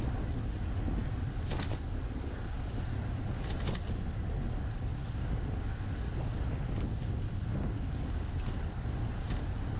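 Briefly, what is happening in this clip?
Steady low rumble of wind and road noise on a moving bicycle ride.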